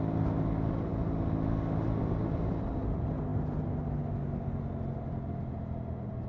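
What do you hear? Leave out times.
Aprilia Tuono 660's parallel-twin engine pulling the bike at road speed.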